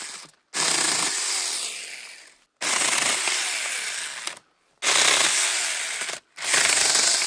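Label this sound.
electric chainsaw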